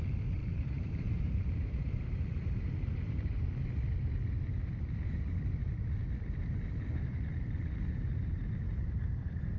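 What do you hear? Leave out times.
Car driving at steady speed: a continuous low rumble of road and engine noise.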